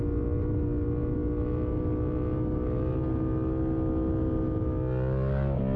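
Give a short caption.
Yamaha MT-07's 689 cc parallel-twin engine through a full SC-Project CRT exhaust, pulling under throttle at highway speed with its pitch rising slowly, over wind rush.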